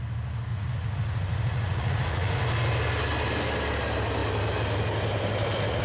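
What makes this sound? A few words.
freight train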